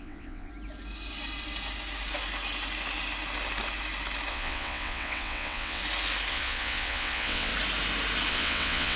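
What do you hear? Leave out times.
Bacon strips sizzling in a frying pan on a propane camp stove.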